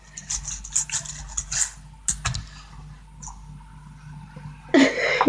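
Light clicks and taps on a computer keyboard for about two and a half seconds, then a short, louder burst of a girl's voice about four and a half seconds in.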